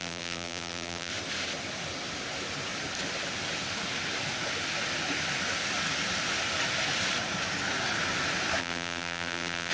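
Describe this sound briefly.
Forest stream rushing and splashing as it cascades over boulders in a small white-water fall. The rushing noise grows steadily louder throughout.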